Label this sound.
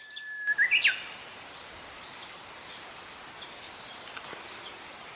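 birds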